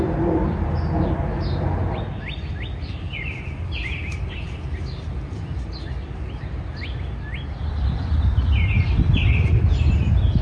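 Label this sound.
bird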